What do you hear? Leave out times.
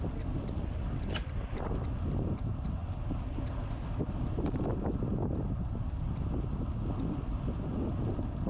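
Steady wind noise buffeting a handlebar-mounted action camera on a moving road bicycle, over a low rumble from the ride. Short sharp clicks and knocks from the bike come through now and then.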